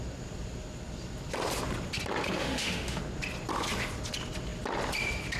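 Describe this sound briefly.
Tennis rally.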